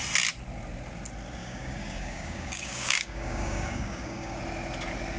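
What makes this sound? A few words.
power tool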